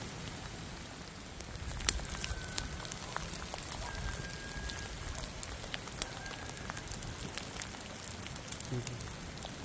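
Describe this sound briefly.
Steady patter of light rain, with a small campfire crackling in scattered clicks and a low rumble underneath.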